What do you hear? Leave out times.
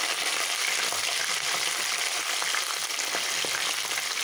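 Garlic, shallots and curry leaves sizzling in hot sesame oil in a kadai.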